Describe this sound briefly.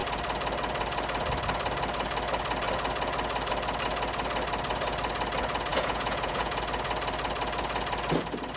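Tractor engine idling steadily, with three brief knocks spread through it.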